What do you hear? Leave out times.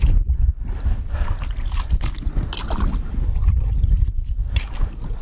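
Plastic ice skimmer scooping slush and ice out of an ice-fishing hole, with irregular scrapes against the ice edge and water sloshing as the scoop dips in and comes out, clearing a hole that has frozen over. A heavy wind rumble on the microphone runs underneath.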